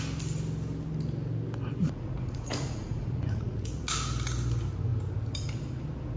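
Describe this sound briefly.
Scattered sharp cracks and clicks of sunflower seeds being cracked open with the teeth and picked from a plate.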